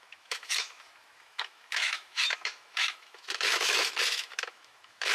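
Hard plastic clacking and scraping as an 18-round Nerf dart magazine is pushed against the Nerf Sabrewing's magazine well: a string of separate knocks with a longer rattling scrape about four seconds in. The magazine will not seat, since the blaster takes none of the standard Nerf magazines.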